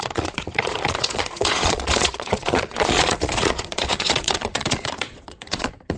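Thin clear plastic figure packaging crinkling and crackling as hands pull and bend it, a dense run of irregular crackles that thins out briefly near the end.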